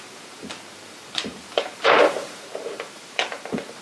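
Light clicks and rustles of white wired earphones being untangled and handled over a desk, with a louder brushing knock about two seconds in.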